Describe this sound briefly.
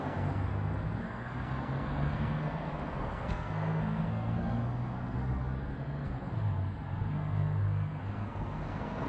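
Cars driving past on a city street.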